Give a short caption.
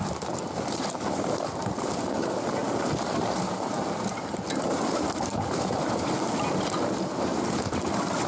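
Brush and tall grass swishing and scraping against a pack-wheel game cart's panniers and frame as it is pushed downhill through dense vegetation, with many small crackles and clicks.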